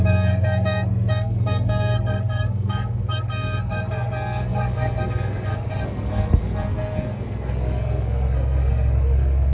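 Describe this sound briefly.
Heavy truck's engine droning steadily, heard from inside the cab while driving on the highway.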